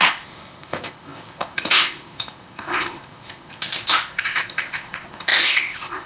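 Irregular sharp clicks and short scrapes of hard plastic and metal as a flat metal tool pries at the snap-together plastic case of a quartz clock movement. The loudest snaps come about one and a half seconds in and again near the end.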